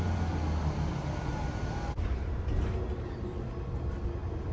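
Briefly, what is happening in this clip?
Inside a city bus under way: low engine and driveline drone with the thin whistle of the Voith DIWA automatic gearbox, its tones drifting slightly down in pitch.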